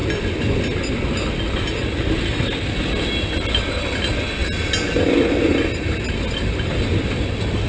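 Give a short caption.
Railroad tank cars rolling slowly past on the rails: a steady low rumble with intermittent metallic clinks and clanks from the wheels and trucks.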